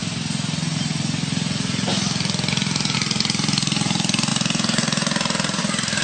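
A small engine running steadily at idle with a rapid, even pulse; a higher buzzing sound grows louder about one and a half seconds in.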